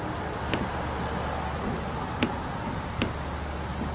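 Laptop keys or trackpad clicked now and then: four separate sharp clicks spread unevenly over a steady low hum.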